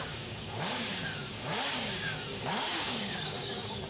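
Motorcycle engine revved in quick throttle blips, about one a second, each rising and dropping back, three or four times. Near the end it settles back to idle.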